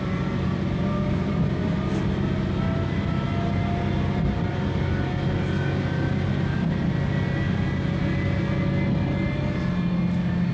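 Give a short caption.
KiHa 120 diesel railcar running, heard from the driver's cab.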